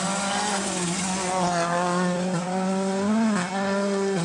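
Rally car engine accelerating hard toward and through a bend, its pitch climbing steadily. About three and a half seconds in it briefly rises further and then drops, like a gear change. The sound cuts off suddenly near the end.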